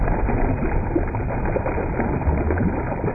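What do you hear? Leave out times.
Water spilling and dripping off the scalloped rim of a fountain's upper bowl and splashing below, a steady, even patter.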